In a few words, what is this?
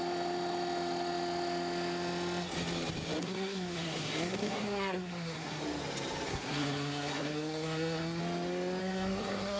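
race car engine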